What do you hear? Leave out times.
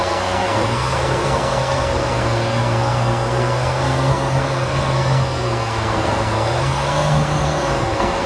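Jeep Wrangler JL engine running at low revs.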